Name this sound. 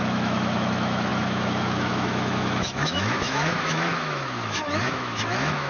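car engine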